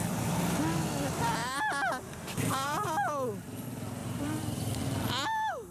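Street traffic running steadily, cars and motorcycles passing. A person's voice calls out briefly three times.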